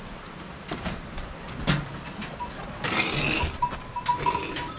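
Goats and sheep bleating inside a stone shelter, with footsteps on gravel and a few sharp knocks as someone walks in.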